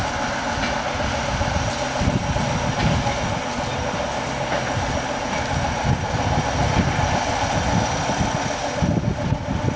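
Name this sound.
railcar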